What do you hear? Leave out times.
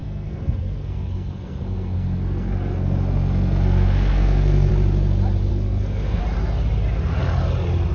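Road traffic passing close by.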